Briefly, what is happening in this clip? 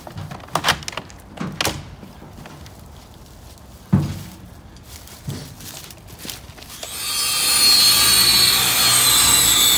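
Scattered knocks, taps and clicks of metal skirting panels being fitted by hand into the trim at the base of a mobile home.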